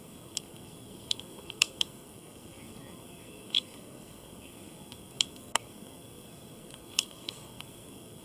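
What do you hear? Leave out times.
Irregular light clicks and taps from an Allcock Aerialite Bakelite centrepin reel being turned over and handled in the hands. There are about a dozen in all.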